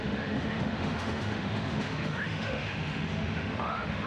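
Double-stack intermodal well cars rolling past, their steel wheels running on the rails in a loud, steady noise.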